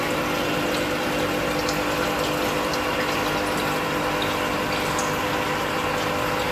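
Aquarium air stone bubbling steadily, a constant fizz of rising bubbles, over a steady hum from the tank's pump.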